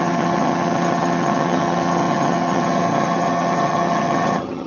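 Gaggia Brera super-automatic espresso machine's pump humming steadily as it pushes hot water through the coffee to brew a shot. It cuts off abruptly about four seconds in as the shot finishes.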